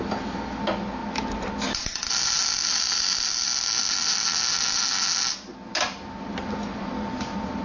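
MIG welder tacking a chassis tube: a couple of clicks as the arc strikes about two seconds in, then a steady hiss from the arc for about three and a half seconds that cuts off suddenly. A single sharp knock follows about half a second later.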